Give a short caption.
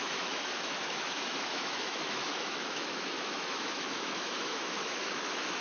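Rushing creek water, a loud, steady wash of running water that stays even throughout.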